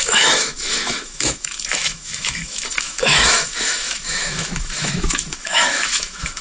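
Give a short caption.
Wet mud plaster being slapped down and smeared by hand.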